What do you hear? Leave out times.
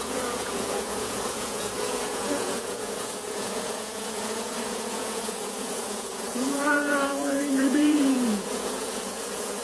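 A colony of honeybees nesting in a wooden wine barrel, buzzing steadily at the hive entrance.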